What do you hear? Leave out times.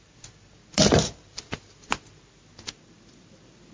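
Scattered sharp clicks and knocks of a plastic dichlorvos aerosol-can cap being pressed against a wall to crush cockroaches.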